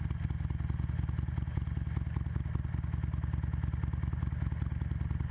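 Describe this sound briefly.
2007 Buell XB9SX's air-cooled V-twin running steadily at a constant speed through a Penzl flap exhaust with the flap open, heard close at the tailpipe.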